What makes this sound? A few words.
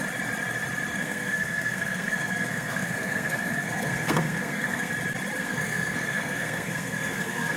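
machine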